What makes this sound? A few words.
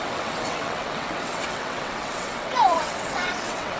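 surf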